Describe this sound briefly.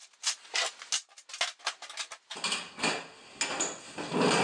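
Steel chains clinking in short, separate rattles as they are handled and put into a metal toolbox.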